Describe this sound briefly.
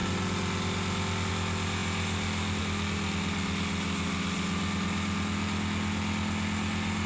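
Vibratory plate compactor running steadily, its small engine and vibrating plate tamping wet soil and gravel.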